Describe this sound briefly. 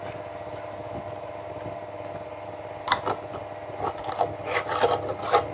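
Drink being mixed in a blue mason-jar mug of water with Minute Maid poured in.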